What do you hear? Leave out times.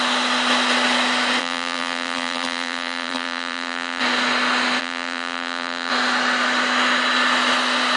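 Heat gun running steadily, its fan blowing hot air: an even rushing noise with a steady hum and a faint high whine.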